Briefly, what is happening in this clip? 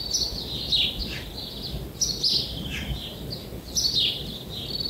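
Birds singing.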